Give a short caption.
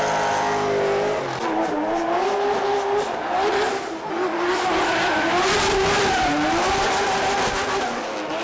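Drift cars sliding under full throttle. The engines rev high, their pitch rising and falling as the throttle is worked, over heavy tyre squeal.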